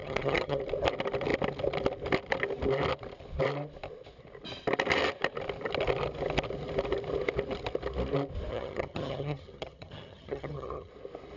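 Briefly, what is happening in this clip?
A toddler's push-along walker toy rolling across the floor: a continuous rattling rumble of its wheels and body.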